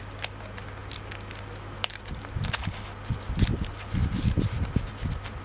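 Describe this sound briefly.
Aluminium foil crackling and crinkling as a knife blade slits open a foil-wrapped package.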